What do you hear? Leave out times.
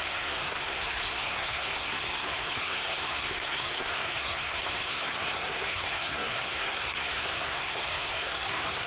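Shallow stream running over a low rocky step, a steady splashing babble of water that stays even throughout.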